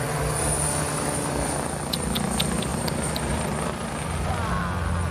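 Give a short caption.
Military helicopter flying overhead, its rotor beating steadily.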